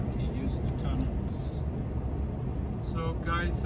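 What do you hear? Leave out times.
Steady low drone of a lorry's engine and tyres inside the cab while cruising along a motorway, with faint talk now and then over it.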